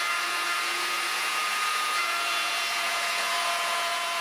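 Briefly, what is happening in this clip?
Erbauer electric router fitted with a 12.7 mm Trend round-over bit, running at full speed as it cuts a rounded edge along a southern yellow pine shelf: a steady motor whine over the cutting noise.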